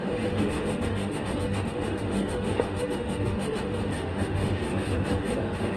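Crayon scribbling back and forth on a paper worksheet: quick rhythmic scratching, several strokes a second, with a small click about two and a half seconds in.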